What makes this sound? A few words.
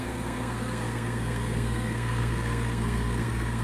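diesel engine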